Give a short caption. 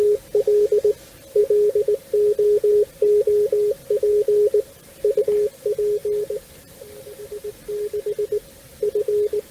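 Morse code from an on-air station, received on an Elecraft KX1 transceiver with its filter narrowed and played through a homemade tuned (resonant) PVC-pipe CW speaker: a single clear tone keyed on and off in dits and dahs.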